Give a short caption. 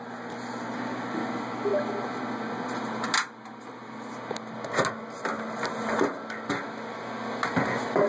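Hands and camera handling a computer case: scattered sharp clicks and knocks.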